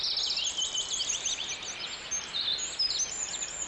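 Several small birds chirping and trilling together, with quick high repeated notes and short rising and falling sweeps overlapping throughout.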